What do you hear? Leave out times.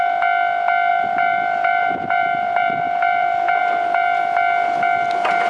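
Japanese level-crossing warning bell ringing in a steady, even pulse.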